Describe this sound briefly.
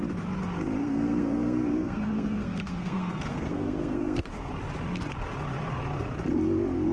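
Racing engines running on a track, their pitch rising and falling repeatedly as they rev and ease off, with more than one engine heard at once.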